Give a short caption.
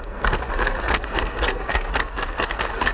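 A Lego train's small electric motor running, heard up close through the camera riding on the train.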